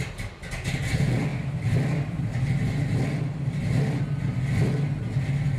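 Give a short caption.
A 1969 Camaro's 396 cubic-inch Mark IV Chevrolet big-block V8 being started.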